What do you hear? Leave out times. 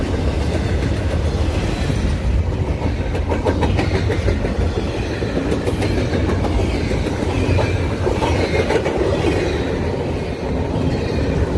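Freight train of double-stack intermodal well cars rolling past close by: a steady, loud rumble of steel wheels on rail with a continuous clickety-clack from the wheels.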